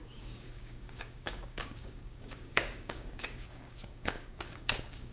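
A deck of large cards shuffled by hand: a quiet, irregular run of soft card flicks and slaps, several a second.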